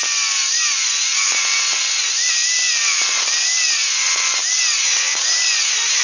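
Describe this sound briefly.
Corded electric chainsaw plunge-cutting into the side of a log, the motor's whine wavering up and down in pitch as the chain bites and eases off in the wood.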